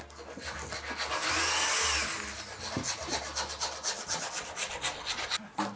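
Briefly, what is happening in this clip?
Black duct tape being pulled off the roll and wrapped around a foam sleeve.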